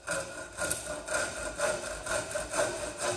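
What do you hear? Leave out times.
Handsaw cutting through a plywood board held in a bench vise: a few short scrapes as the cut starts.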